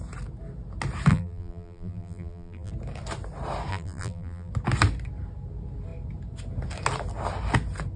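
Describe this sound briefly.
Plastic pocket pages of a photocard binder being turned and handled: crinkling rustles broken by several sharp clicks and taps.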